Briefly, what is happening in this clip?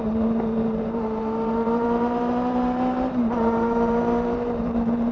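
Kawasaki ZX-6R's inline-four running through a Yoshimura undertail exhaust.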